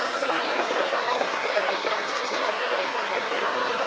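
Shallow creek running over stones, a soft, steady rush, with a few faint high ticks around the middle.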